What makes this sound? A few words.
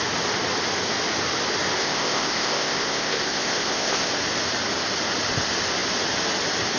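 stream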